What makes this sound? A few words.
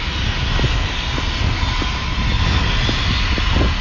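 city traffic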